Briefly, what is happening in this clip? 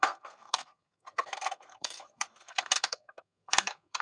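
A steel pin pricking and scraping through the thin aluminium wall of a beer can, giving quick irregular clicks and scratchy ticks, with the can's thin metal crinkling as it is handled.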